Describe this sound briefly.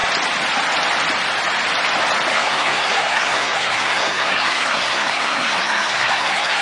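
Steady rain falling, an even hiss with a few separate drops ticking louder now and then.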